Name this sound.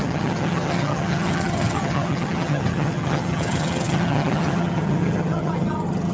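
car engine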